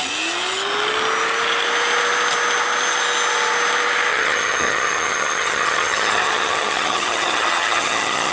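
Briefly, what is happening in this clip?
Harbor Freight angle grinder with a cutoff wheel cutting the stock flange off a cast-iron exhaust manifold.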